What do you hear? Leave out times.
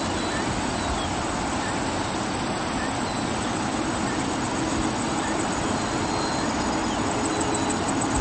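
Outdoor ambience dominated by a steady, high-pitched insect chorus trilling without a break, with a few faint short chirps here and there.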